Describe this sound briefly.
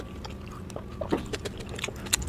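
Close-miked eating by hand: fingers squishing rice and curry against a steel plate, and wet chewing. Many short, irregular clicks over a faint steady hum.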